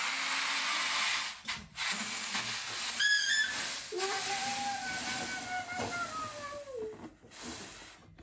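Helium hissing out of a disposable balloon-kit tank's valve into a latex balloon as it inflates. It is a loud, steady hiss with a brief break about two seconds in, and it stops shortly before the end.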